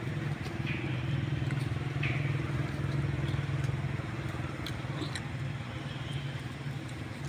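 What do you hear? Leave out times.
A steady low motor hum.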